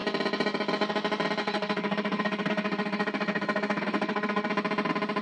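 VOX AD30VT modelling guitar amp motorboating: a loud, rapid, even pulsing buzz from the speaker that holds steady throughout. The fault is an overheating 15 V voltage regulator (7815/7915) on the amp's power board.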